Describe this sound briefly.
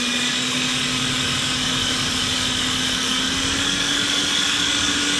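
19.2-volt cordless right-angle drill boring a 1/16-inch pilot hole in a car's brake pedal. It starts with a quick series of short pulses.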